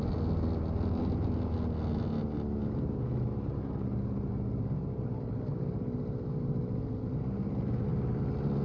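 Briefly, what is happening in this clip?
Small outboard motor running steadily, pushing a jon boat along.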